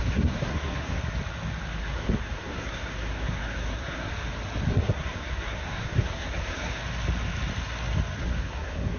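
Motor vehicle driving on a rough dirt road: a steady low rumble of engine and tyres, with knocks and jolts from bumps in the road, the strongest about five seconds in.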